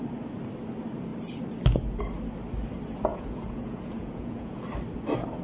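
Hands mixing a ground chicken kofta mixture in a glass bowl, with a few knocks and clinks against the bowl. The loudest comes about one and a half seconds in and another just before the end. A steady low hum runs underneath.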